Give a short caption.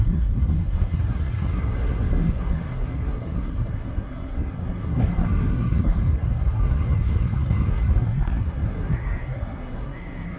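Gusty wind buffeting the microphone over a steady low hum.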